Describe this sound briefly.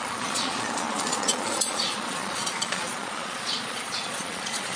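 Loose steel wire spokes clinking and rattling against one another, the hub and the rim as they are threaded in by hand to lace a motorcycle wheel. Irregular light metallic clicks.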